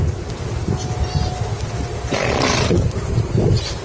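A horse blowing a single short snort through its nostrils, a breathy burst of about two-thirds of a second a little past the middle, over low wind rumble on the microphone.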